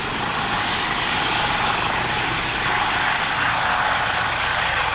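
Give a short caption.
Airbus EC135 helicopter's twin turbine engines and rotors running at take-off power as it hovers and departs: a steady turbine whine over the rotor noise, with the whir of its ducted Fenestron tail rotor.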